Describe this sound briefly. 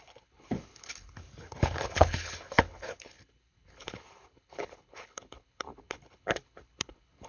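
Clear plastic shrink wrap being torn and crinkled off a cardboard trading-card box, in irregular crackly bouts with short pauses between them.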